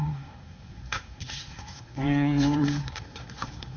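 Glossy paper brochures and cards being handled and shuffled, with light rustles and clicks. A steady, unwavering pitched tone sounds twice, just under a second each time: once at the very start and louder about two seconds in.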